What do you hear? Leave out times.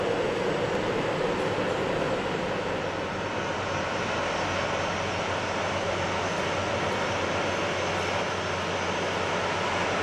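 CFM56-7B turbofan jet engines of a Boeing 737-800 running at taxi power.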